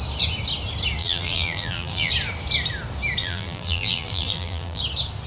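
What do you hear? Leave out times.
Birds chirping.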